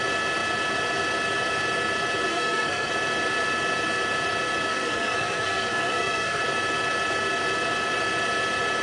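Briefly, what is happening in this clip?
Helicopter noise heard from on board: a steady, unchanging drone of engine and rotor with several constant high whining tones.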